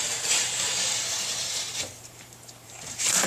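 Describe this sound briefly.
Paper being pulled and torn off a cardboard gift box.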